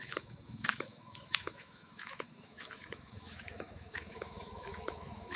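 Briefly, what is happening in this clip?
Night insect chorus: crickets chirring steadily in two high tones, with scattered light clicks of footsteps on the road.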